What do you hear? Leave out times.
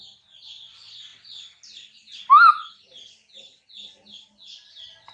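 Birds calling: a small bird chirps over and over in a quick, steady rhythm.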